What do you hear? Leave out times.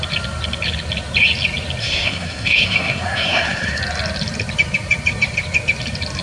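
Birds chirping in quick repeated bursts of high chirps throughout, over a low steady background rumble.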